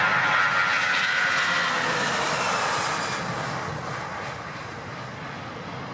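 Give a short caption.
Four-engine Airbus A340 airliner taking off at full power.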